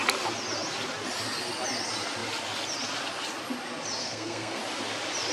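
Outdoor forest ambience: a steady hiss with a short, high, dipping chirp repeating about once a second, and one sharp click just after the start.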